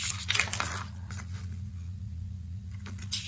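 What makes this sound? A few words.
paper pages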